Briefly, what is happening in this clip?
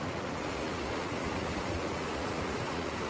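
Fast, shallow mountain stream rushing and splashing over rocks, a steady continuous rush of water.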